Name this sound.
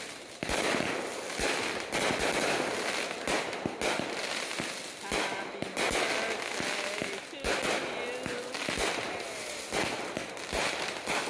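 fireworks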